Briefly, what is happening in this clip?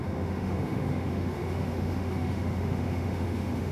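The ship's twin 540 hp Yuchai marine diesel engines running under way, a steady low drone.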